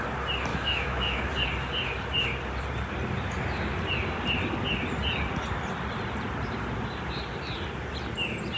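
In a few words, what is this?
jet airliner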